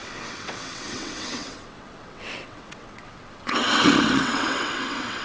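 A person's bored sighing: a breath drawn in, then a long, heavy sigh out about three and a half seconds in that fades slowly.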